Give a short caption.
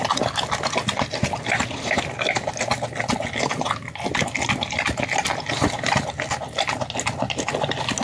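A dog eating a rice meal out of a bowl: a dense, continuous run of chewing and mouth-smacking clicks, broken by a few short pauses.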